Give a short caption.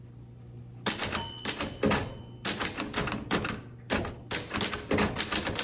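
1950 Royal Quiet Deluxe manual typewriter being typed on quickly.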